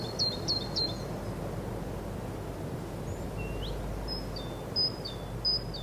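Small birds chirping over a steady outdoor background hiss: a quick run of four chirps at the start, a rising whistled note about three and a half seconds in, then repeated two-note chirps near the end.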